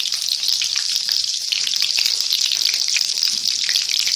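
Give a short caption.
Onion pakoras deep-frying in hot oil in a wok.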